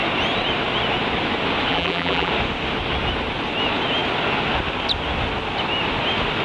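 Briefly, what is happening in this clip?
Steady wind noise on an outdoor nest-cam microphone.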